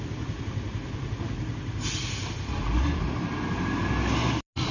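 Heavy diesel dump truck engine running with a steady low rumble. A hiss of air brakes starts about two seconds in, and the engine gets louder about a second later as it takes load. The sound drops out abruptly for a moment near the end.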